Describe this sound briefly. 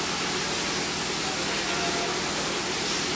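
Factory machinery running at a constant pace: a continuous hum of a few steady tones under a broad, even hiss, with no change.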